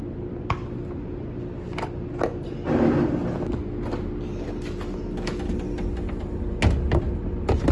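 Plastic food-storage container being lidded and handled: a string of sharp plastic clicks and knocks as the lid is pressed on, then a cluster of louder clunks near the end as the container is set onto a refrigerator shelf.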